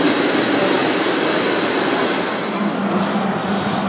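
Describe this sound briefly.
Electric commuter train running on the rails: steady wheel and rail noise.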